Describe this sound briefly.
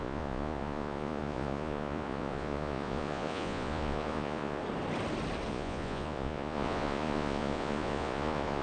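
Fast river water rushing and churning past a concrete wall below the dam's compensating gates, the river running unusually high and fast.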